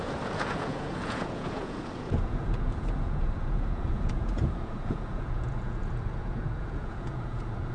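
Range Rover L405 rolling down a loose dirt slope, with tyre and wind noise. About two seconds in, the sound switches to inside a moving vehicle on a dirt trail: a steady low rumble of engine and tyres over the rutted track, with occasional light knocks.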